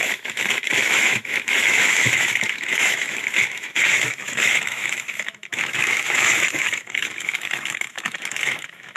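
Clear plastic bag crinkling and rustling as it is pulled open by hand from around a loudspeaker, with short pauses about five and a half and six and a half seconds in.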